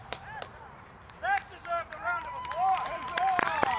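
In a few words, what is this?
crowd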